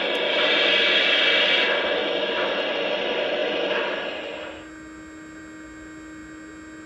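O-scale model PRR T1 Duplex steam locomotive running, a steady hissing rumble that stops abruptly about five seconds in, leaving a faint steady electrical hum.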